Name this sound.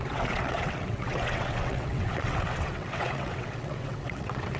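wading footsteps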